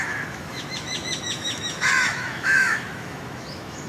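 Birds calling: about three loud, hoarse, arching calls, with a run of quick, high chirps from a smaller bird between them.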